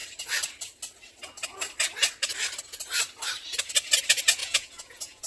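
Black-crowned night heron nestlings calling from the nest: a fast, irregular run of short, dry clicking notes, several a second.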